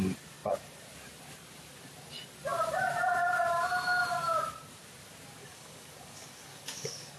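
A single drawn-out animal call lasting about two seconds, starting a little under two and a half seconds in, holding its pitch and dropping away at the end, over quiet room tone.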